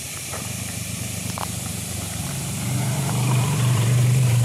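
Small motorcycle engines running at low speed, the hum growing louder from about three seconds in as the bikes come closer.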